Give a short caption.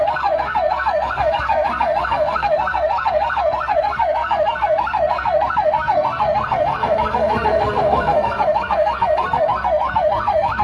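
Emergency vehicle siren sounding continuously in a fast yelp.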